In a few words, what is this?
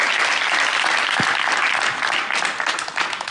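audience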